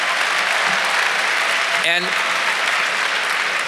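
Large audience applauding steadily in an arena.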